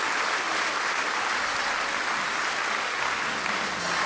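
Audience applauding steadily in a concert hall.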